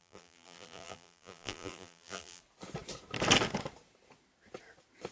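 Handling noise: scattered light clicks and knocks, with a brief louder rustle about three seconds in.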